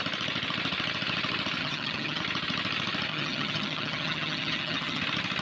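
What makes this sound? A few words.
tractor engine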